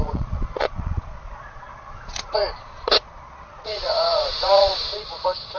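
A pack of hounds baying, short rising-and-falling cries coming several a second and thickest in the second half. A steady high hiss comes in about four seconds in.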